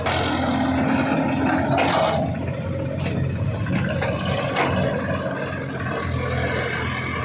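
Diesel engines of a backhoe loader and a tractor running steadily during mud loading, with a few clanks and scrapes, the loudest about one and a half seconds in and another about four and a half seconds in.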